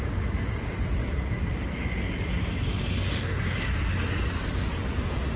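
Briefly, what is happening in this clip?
Outdoor city ambience: a steady low rumble of road traffic.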